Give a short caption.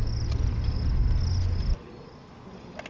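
A rolling brass collector pushed across the range pad: a low rumble with light clicking as it rolls over spent 9 mm pistol cases.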